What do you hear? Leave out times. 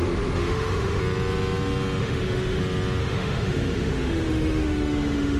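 Aprilia RSV4 RF's V4 engine pulling hard through the gears.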